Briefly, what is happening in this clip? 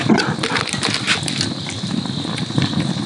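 Wood campfire crackling: irregular sharp snaps over a steady low hiss.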